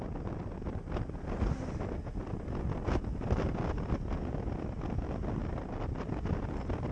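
Heavy wind noise buffeting the microphone on a motorcycle moving at road speed: a dense, steady rushing with irregular gusts.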